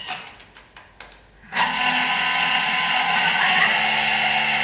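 A few light clicks, then a Thermomix TM5's motor starts suddenly about two seconds in and runs loud and steady at high speed, its blade milling raw sugar into caster sugar.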